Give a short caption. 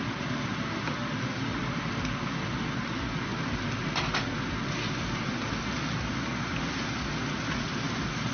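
Carrots, broccoli and celery sizzling steadily as they stir-fry in a hot frying pan.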